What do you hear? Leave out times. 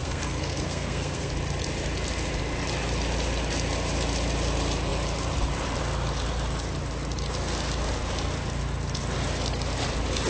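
Pressure washer's gas engine running steadily under the continuous hiss of a water spray hitting the house.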